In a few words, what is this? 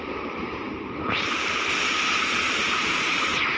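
fountain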